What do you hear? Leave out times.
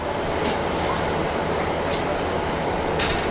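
Diesel multiple-unit passenger train heard from inside its door vestibule as it slows into a station: steady running noise with a low hum and a thin high whine.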